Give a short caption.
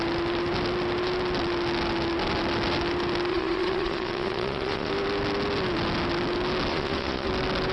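Yamaha FZR400 inline-four engine running hard at high revs, heard onboard with wind rushing over the microphone. Its pitch slowly climbs and falls through the corners.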